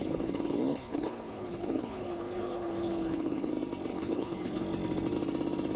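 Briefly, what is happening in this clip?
1979 Yamaha IT 250's two-stroke single-cylinder engine running under way, its revs rising and falling with the throttle and gear changes.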